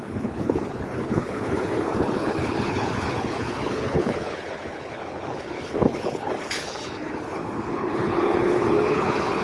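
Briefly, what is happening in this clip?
City transit buses pulling away and driving past, engines running over general traffic noise.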